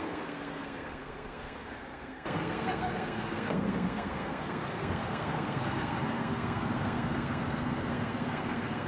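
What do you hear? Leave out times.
Claas tractors' diesel engines running under load as they push chopped maize over a silage clamp.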